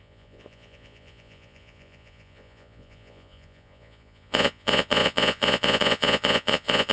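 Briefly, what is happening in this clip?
Airsoft rifle with a PolarStar compressed-air (HPA) engine firing right next to the microphone.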